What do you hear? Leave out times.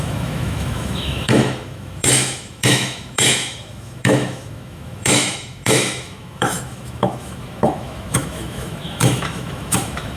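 Knife chopping red chili peppers on a wooden cutting board.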